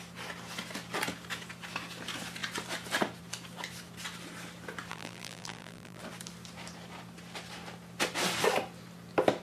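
Cardboard packaging being handled: the inner molded-pulp tray sliding out of its cardboard box, with scattered light scrapes and taps and a louder rustle near the end.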